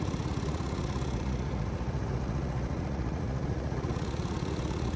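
Go-kart engine idling steadily, heard close up from on board the kart.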